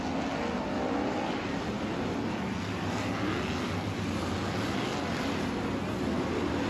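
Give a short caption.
A pack of BriSCA F1 stock cars racing, their V8 engines running together in one loud, unbroken drone.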